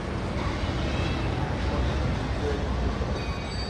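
Velodrome ambience: a steady low rumble and hiss with distant, indistinct voices.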